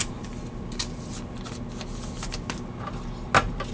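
Hands handling sports trading cards: a few soft, scattered clicks and slides of card edges, the sharpest about three and a half seconds in, over a faint low hum.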